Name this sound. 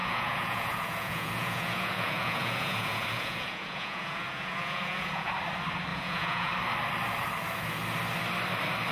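racing kart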